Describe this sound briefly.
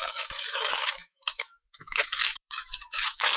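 Packaging being torn and crinkled open by hand, in about five irregular rustling bursts.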